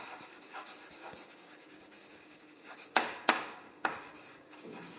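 Chalk writing on a chalkboard: faint scratching strokes, then three sharp taps of the chalk against the board about three seconds in.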